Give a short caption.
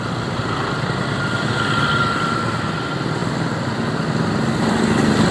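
Road traffic: small motorcycles riding past on the street.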